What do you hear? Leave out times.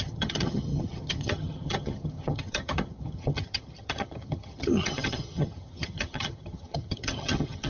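Irregular sharp metallic clicks and light clanks of a hand tool working at a seatbelt anchor bolt, over a low rustle of handling.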